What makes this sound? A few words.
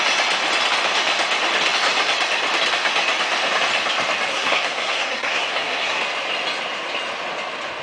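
freight train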